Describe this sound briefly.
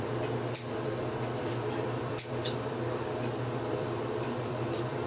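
Scissors snipping through a dog's fur.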